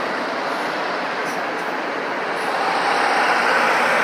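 Freight train of autorack cars rolling past, a steady noise of wheels on rail. About three seconds in, a propane delivery truck drives past close by and the noise swells.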